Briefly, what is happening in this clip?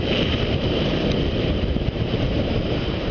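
Steady low rumble of wind on a GoPro HD's microphone, mixed with the tyre noise of a mountain bike rolling fast on tarmac.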